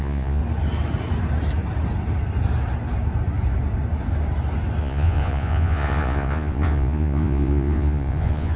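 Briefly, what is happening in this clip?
Double-stack intermodal freight train cars rolling steadily across a railroad overpass, making a continuous low rumble.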